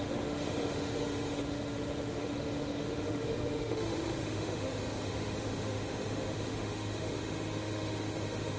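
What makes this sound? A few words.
aircraft engine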